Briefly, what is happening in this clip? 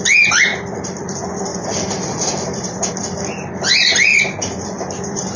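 Cockatiels calling.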